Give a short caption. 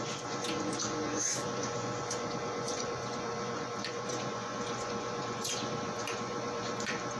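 Wet mouth sounds of raw lemon slices being bitten and sucked: about ten short, scattered wet smacks and slurps.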